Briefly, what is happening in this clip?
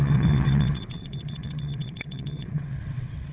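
Loud, steady rush of freefall wind buffeting a helmet-mounted camera's microphone.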